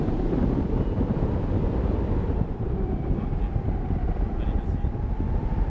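Wind rushing over the microphone of a camera on a tandem hang glider in flight: a loud, steady, low rush, with a faint steady whistle joining about halfway through.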